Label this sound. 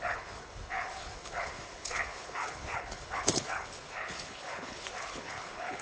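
dog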